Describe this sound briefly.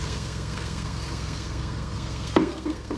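Light truck's engine idling steadily, with scattered knocks and clatters of plastic basins and crates being set down on a table.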